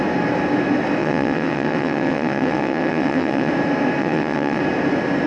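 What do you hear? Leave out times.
Steady airliner cabin noise of an Airbus A320neo climbing after takeoff: turbofan engines at climb power and rushing air heard through the fuselage, with a steady low hum and a fainter high whine.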